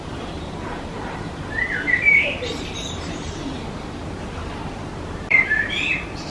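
A songbird singing two short phrases, about two seconds in and again near six seconds, over steady outdoor background noise.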